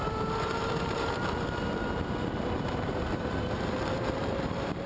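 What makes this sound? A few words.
electric ducted fan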